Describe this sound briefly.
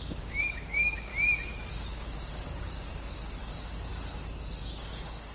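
Crickets or similar insects keeping up a steady high chirring.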